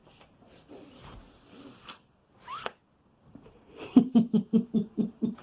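Soft rustling of clothing as a man moves his arms, then a short rising squeak, and in the second half a quick run of short voiced sounds from him, about ten a second.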